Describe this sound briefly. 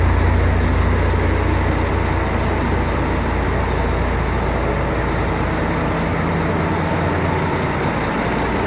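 A heavy truck's diesel engine idling steadily, a low even hum.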